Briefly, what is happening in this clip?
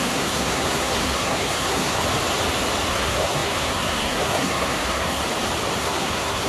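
Fast-flowing water rushing steadily and loudly.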